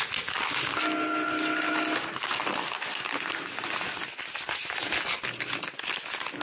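Paper mailing envelope crinkling and rustling as it is handled and opened by hand. A printer hums steadily behind it for about a second early on and starts again near the end.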